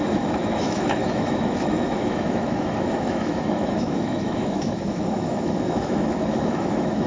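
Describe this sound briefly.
Handheld gas torch burning with a steady roaring hiss as its flame heats the knife-punctured aluminium panel of a refrigerator's freezer evaporator for aluminium welding, with a few faint clicks.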